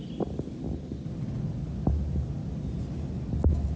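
Handling noise: a few soft knocks and bumps, the loudest near the end, over a low steady rumble.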